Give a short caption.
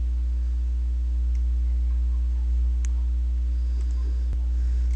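Steady low electrical hum with a few faint steady higher tones above it, and a few faint clicks scattered through.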